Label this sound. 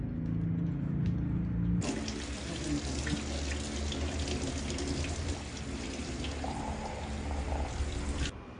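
water tap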